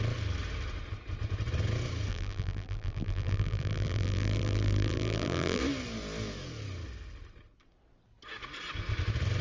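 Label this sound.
motorcycle engine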